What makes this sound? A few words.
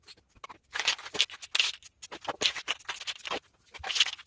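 spray paint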